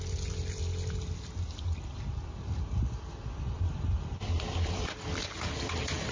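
Water trickling and splashing from burst water-filled long balloons over a steady low hum from the car. About four and a half seconds in, the car's tyre rolls over the balloons and five sharp pops come in about a second as they burst.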